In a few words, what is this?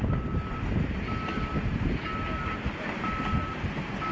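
backup alarm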